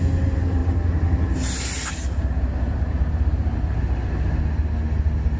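Canadian National freight train's diesel locomotives passing close by: a steady low engine rumble with the noise of wheels on rail. A brief hiss cuts in about one and a half seconds in.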